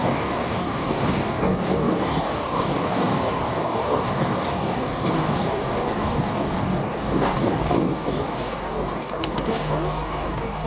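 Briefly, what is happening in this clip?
Truck's diesel engine running steadily at low speed, heard from inside the cab, as the lorry is manoeuvred.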